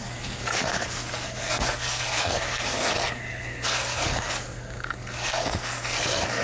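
A pack of 1991 Donruss baseball cards being opened and handled: the wax-paper wrapper crinkling and the cards rubbing and flicking against each other as they are pulled out and fanned, in short irregular crackles.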